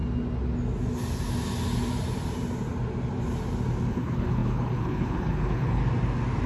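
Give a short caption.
Waratah electric suburban train pulling away from the platform: a steady low hum from the train.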